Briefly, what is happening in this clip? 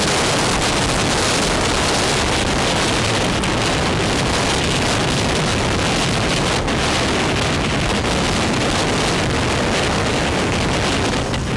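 Steady, loud rush of wind buffeting the microphone on a moving motorbike, mixed with road noise.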